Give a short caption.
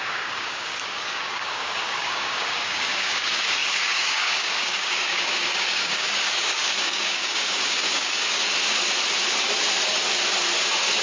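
Norfolk & Western 4-8-4 J-class steam locomotive No. 611 approaching and passing close by, a steady hissing rush of steam and running gear that grows louder as it nears.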